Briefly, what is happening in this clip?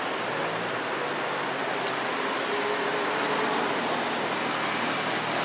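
Iyo Railway trams running through a busy city street alongside steady road traffic, with cars and a truck passing close.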